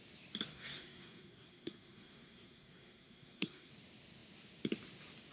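Computer mouse clicking, a few sharp clicks, some in quick pairs, against near silence.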